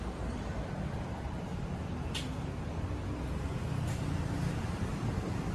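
Road traffic: vehicle engines running close by, a steady low rumble that grows a little louder near the end, with a brief sharp click about two seconds in.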